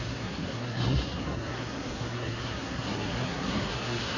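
Harbour ambience: a steady wash of sea and wind with a low hum underneath, and one brief louder sound about a second in.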